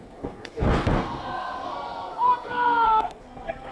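A heavy double thud on a wrestling ring about a second in: a wrestler's body or feet slamming onto the mat. Shouting voices follow near the end.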